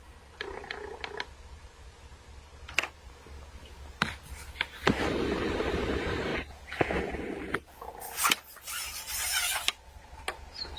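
A hooked crucian carp thrashing and splashing at the water surface, loudest for over a second about four and a half seconds in. More splashing and spray follow as it is lifted clear of the water.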